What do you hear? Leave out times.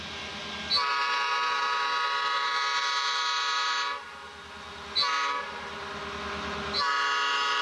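Air horn of a Norfolk Southern SD40-2 diesel locomotive sounding a series of blasts for a grade crossing: several long chords.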